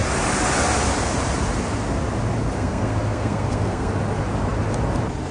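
Steady low outdoor rumble of wind on the microphone and distant city traffic, with a rushing hiss that swells and fades in the first second or so.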